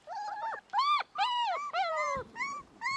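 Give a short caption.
Puppy crying.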